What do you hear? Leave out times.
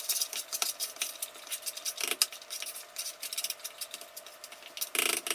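A metal spoon stirring and scraping through a thick, sticky mix of diced pumpkin, peanut butter, spices and honey in a bowl.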